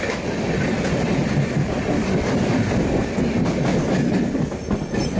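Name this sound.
train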